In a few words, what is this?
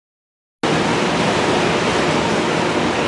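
room ambience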